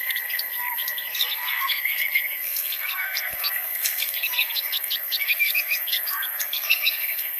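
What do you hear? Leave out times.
A flock of European goldfinches twittering: a dense, continuous run of quick, high chirps and trills over a steady lower-pitched background.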